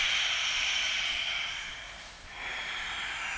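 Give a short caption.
Ujjayi yoga breathing: slow, deep inhales and exhales drawn through a narrowed throat.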